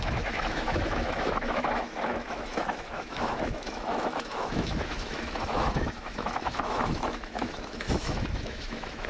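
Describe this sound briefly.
Mountain bike descending a rutted dirt singletrack: tyres on dirt, with the bike rattling and knocking irregularly as it runs over the ruts.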